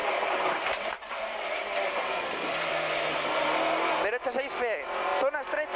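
Rally car engine heard from inside the cabin, working hard under load, with a brief lift about a second in and then held at steady revs. A voice cuts in near the end.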